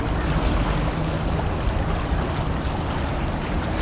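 River water lapping and moving, over a steady low rumble.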